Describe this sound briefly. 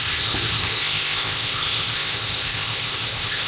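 Pasta Zero noodles frying in hot oil in a skillet, a steady sizzle.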